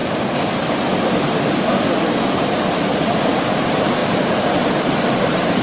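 Steady rush of a shallow forest stream's water flowing over rocks.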